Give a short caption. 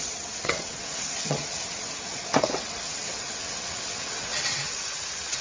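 Pad thai noodles sizzling in a hot wok, with a metal spatula repeatedly scraping and clacking against the wok as they are stir-fried.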